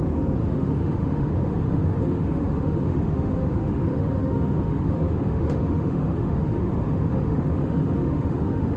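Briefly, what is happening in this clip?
Steady engine and airflow noise inside the cabin of an Airbus A320neo, heaviest at the low end, with a faint steady tone running through it.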